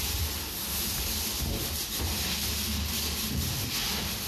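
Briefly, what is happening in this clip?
Paint roller on an extension pole rolling paint along a wall: a rubbing hiss that swells and fades with each stroke.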